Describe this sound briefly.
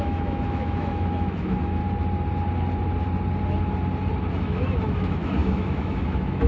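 Road vehicle's engine running steadily at speed, with a low hum and a faint, slowly drifting whine.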